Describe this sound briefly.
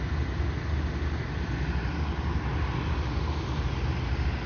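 Diesel railcar train standing at the platform with its engines idling, a steady low hum.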